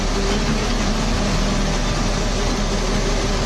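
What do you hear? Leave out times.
Tata Hitachi tracked excavator's diesel engine running steadily under load as it digs rock and dumps it into a dump truck, with rocks clattering.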